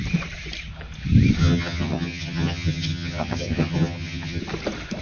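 Sea water lapping against an inflatable boat, with low rumbling gusts about a second in and scattered light clicks while a fish is reeled in on a conventional reel.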